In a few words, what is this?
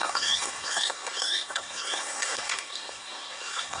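bird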